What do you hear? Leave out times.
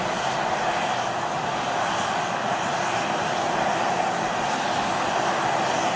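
Steady, unbroken rushing noise with a faint low hum, picked up by the onboard camera on the Super Heavy booster held in the launch tower's catch arms.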